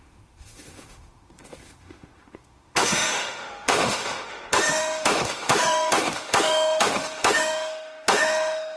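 TriStar T-100 9mm pistol fired about ten times in quick succession, starting about two and a half seconds in. Each shot is followed by the ringing of a struck steel target, which fades away after the last shot.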